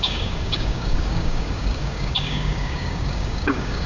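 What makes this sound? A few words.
bird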